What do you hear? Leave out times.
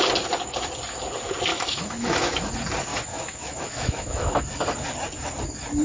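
Steady high-pitched insect drone of forest crickets or cicadas, with a few scattered soft knocks and taps.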